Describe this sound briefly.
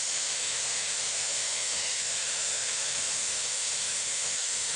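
Steam hissing loudly and steadily from standing steam locomotives.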